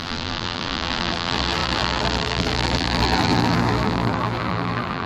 Sound effects > Vehicles
tampere car15
automobile, vehicle